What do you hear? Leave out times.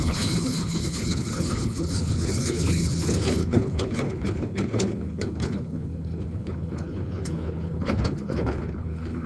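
Excavator diesel engine running steadily under load.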